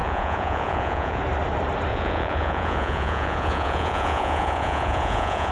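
Steady noise of freeway traffic: a continuous wash of tyres and engines with a low rumble underneath, no single vehicle standing out.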